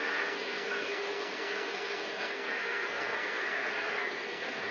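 Lionel O gauge model trains running on three-rail track: a steady mechanical rumble of wheels and motors with a faint whine, easing slightly in the middle and swelling again near the end.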